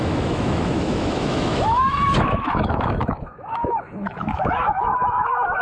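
Rafting through a whitewater rapid: loud rushing, splashing river water. About two seconds in, the sound suddenly turns muffled and gurgling, with wavering tones, as water washes over the raft's camera.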